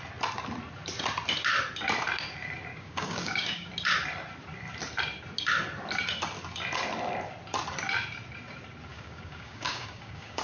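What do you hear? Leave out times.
Glass marbles rolling and clattering down wooden marble-run tracks. A short rolling run opens it.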